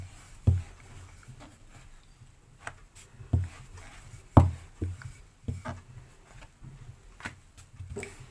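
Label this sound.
kitchen utensils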